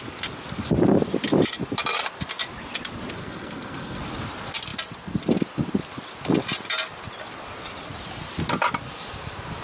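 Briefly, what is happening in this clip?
Aluminium parts of a Swiss army volcano stove clinking and scraping together as they are handled and fitted into one another, with scattered light metal taps and a few louder low thuds.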